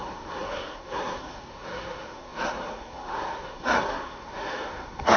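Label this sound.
breathing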